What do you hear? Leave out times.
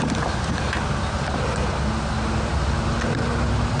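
Steady rumble of a Genesis 26-inch bicycle rolling along while being ridden, broken by a few sharp clicks and rattles.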